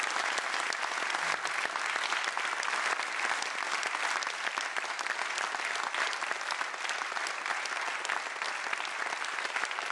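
Audience applauding: many people clapping at once, steadily.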